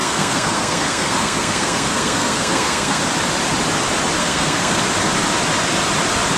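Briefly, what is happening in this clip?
Steady rushing of water from a small waterfall spilling into a pool, an even hiss with no break.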